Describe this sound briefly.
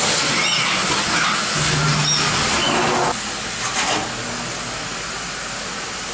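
Glass screen printing machine running: a steady hiss with several short sudden bursts of noise and a few brief squeaks from its moving mechanisms.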